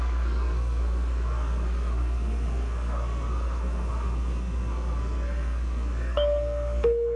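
Light-rail train running, heard from inside the car: a steady low rumble with faint passenger voices. Near the end a two-note falling chime sounds, the second note held.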